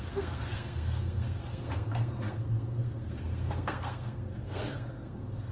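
Tissue paper and a paper gift bag rustling as the gift is unwrapped, with several short crackles of the paper around one and a half, three and a half and four and a half seconds in.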